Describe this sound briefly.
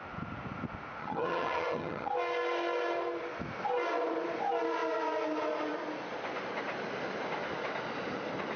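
Metro-North electric multiple-unit commuter train passing, its wheels rumbling and clacking on the rails.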